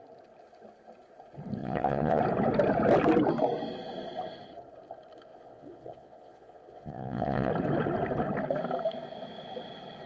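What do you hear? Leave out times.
A scuba diver breathing through a regulator underwater.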